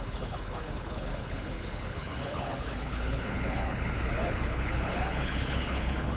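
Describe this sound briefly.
A crowd talking indistinctly over a steady low rumble.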